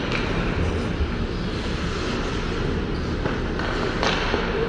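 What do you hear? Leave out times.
Ice hockey rink sound: skate blades scraping and hissing on the ice in short spells, with a few sharp knocks of pucks and sticks, over a steady low hum.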